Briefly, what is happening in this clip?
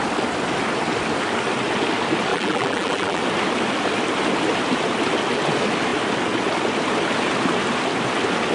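Steady rush of river water flowing over rocks, with a few faint knocks now and then.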